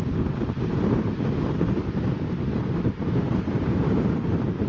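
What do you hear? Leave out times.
Wind buffeting the microphone: a steady low rumble throughout.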